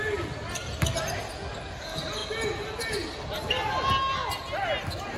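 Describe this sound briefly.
Basketball being dribbled and bounced on a hardwood court, over a steady background of indistinct shouting and chatter from players and spectators, echoing in a large gym.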